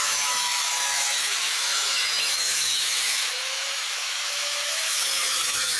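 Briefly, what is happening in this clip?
Angle grinder with an abrasive cutting disc cutting through the sheet-steel case of a desktop computer, running loud and continuous under load.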